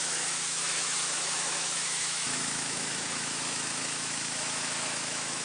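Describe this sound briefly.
A pressure washer jet blasting the rusty sheet metal inside a car body: a steady hiss of spray over a low, even hum, with splattering that flares as the jet sweeps across surfaces.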